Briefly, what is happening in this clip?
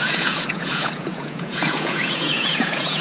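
Water splashing and sloshing in shallow flood water as a hooked mullet thrashes at the surface and is drawn in by hand. It comes in irregular bursts.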